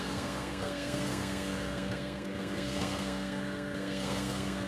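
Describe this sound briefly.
Petrol brush cutter with a nylon line head running steadily at cutting speed as the line is swept through grass.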